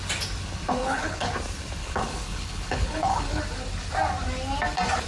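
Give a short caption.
Shrimp and diced carrot sizzling in a nonstick wok on a portable gas burner, with a steady hiss. A wooden spatula scrapes and taps against the pan in bursts as the food is stirred.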